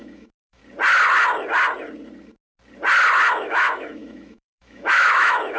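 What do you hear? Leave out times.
A big cat's (panther's) snarling call played as a loop.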